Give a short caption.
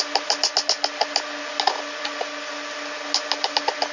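Large kitchen knife chopping boiled sheep offal on a cutting board.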